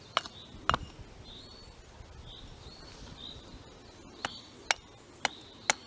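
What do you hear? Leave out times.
Small carving axe chopping into a wooden spoon blank set on a stump.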